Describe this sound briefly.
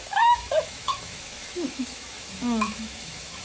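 Meat sizzling on an indoor electric grill as a steady hiss.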